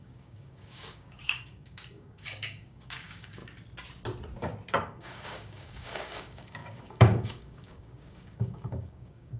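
Close handling noises: rustling of cloth and a plastic bag, with scattered clicks and knocks, and one louder thump about seven seconds in.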